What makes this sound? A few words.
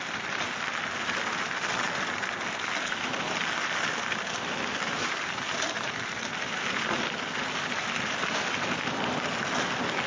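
bicycle tyres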